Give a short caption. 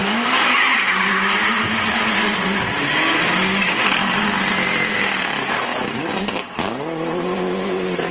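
Rally car engines at full throttle, the pitch climbing and dropping again and again as the cars accelerate through the gears.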